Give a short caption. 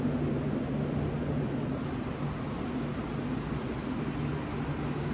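A vehicle engine running steadily at a constant pitch, with no revving, over a broad hiss of background noise.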